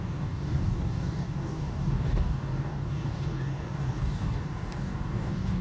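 Steady low engine and road rumble heard from inside a moving car in city traffic. A vehicle horn toots once, for about half a second, right at the start, and a fainter high-pitched horn sounds near the end.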